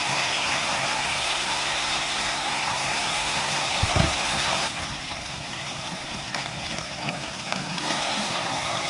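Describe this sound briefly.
Soaked seaweed sizzling as it is stir-fried in oil in a pot, with a spatula stirring it.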